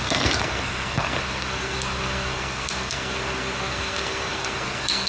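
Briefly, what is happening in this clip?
Light handling noise of small objects: scattered short clicks and rustles.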